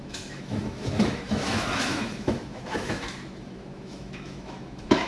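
Freezer being opened and frozen plastic tray inserts taken out: rustling and several light plastic clunks, then a sharp knock near the end.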